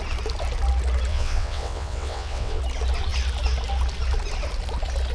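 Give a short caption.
Running water, an irregular splashing trickle like a stream, over a steady low rumble, with a few faint held tones in the background.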